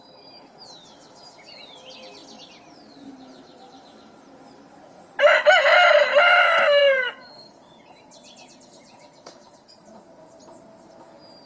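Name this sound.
rooster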